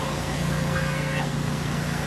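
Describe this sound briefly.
A steady low mechanical hum, like a running vehicle engine, under outdoor background noise.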